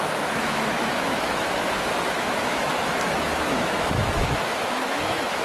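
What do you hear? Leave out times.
A fast-flowing river rushing over rocks: a steady, even wash of water noise.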